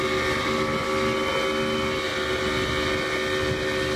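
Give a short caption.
Mercury outboard motor running at speed while towing an inflatable tube, its engine note shifting in pitch several times.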